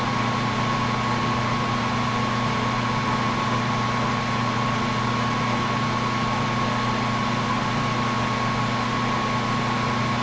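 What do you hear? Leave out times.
Lampworking glass torch burning with a steady hiss, under a constant low hum and a thin high whine.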